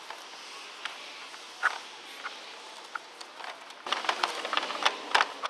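A cargo tie-down strap and its metal hook being handled and clipped onto a bed-side tie-down anchor in a pickup bed: scattered light clicks and rattles, turning into a quick run of clicks about four seconds in.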